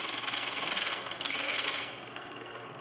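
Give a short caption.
Large skew chisel roughing down a Banksia seed pod spinning on a wood lathe. Two passes of harsh, hissing cutting noise.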